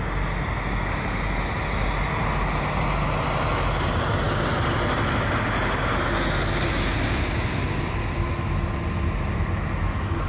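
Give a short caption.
Heavy diesel engines of a snowblower and dump trucks running steadily.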